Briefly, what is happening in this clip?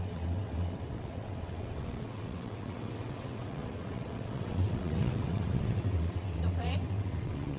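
Soft-serve ice cream machine's electric motor running with a steady low hum that swells louder several times as the soft-serve is drawn.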